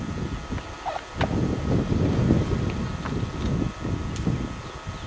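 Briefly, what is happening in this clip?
Gusty wind rumbling on the microphone, with a few short bird calls.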